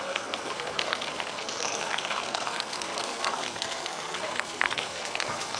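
Outdoor background of faint, indistinct voices chattering at a distance, with scattered short clicks and ticks.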